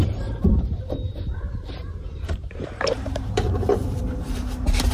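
Hands working around a car's fuel pump opening: light rustling and scattered clicks and knocks of a towel and ratchet being handled, with two dull thumps in the first second.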